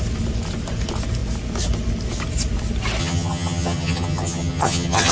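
Fingers pressing and working a rubber cover plate's tabs into holes in a scooter's plastic floorboard, giving faint rubbing and a few small clicks, over a steady low hum.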